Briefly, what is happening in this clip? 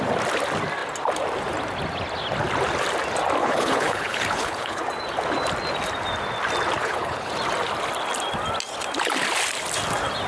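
Shallow stream water running over stones.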